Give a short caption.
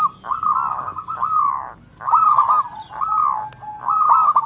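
Zebra dove (perkutut) cooing: phrase after phrase of quick staccato notes.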